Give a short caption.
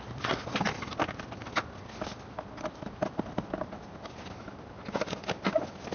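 Scattered light clicks and knocks of a plastic engine cover being handled and set down over the intake manifold of a 2004 Acura MDX's V6.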